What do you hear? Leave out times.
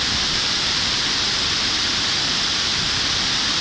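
Steady rushing of a mountain river pouring over a concrete weir, an even hiss over a low rumble.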